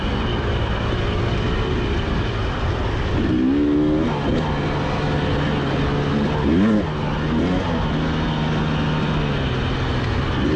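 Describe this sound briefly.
Husqvarna TE300i two-stroke dirt bike engine running under varying throttle on a trail, its pitch rising and falling as the rider blips and rolls on.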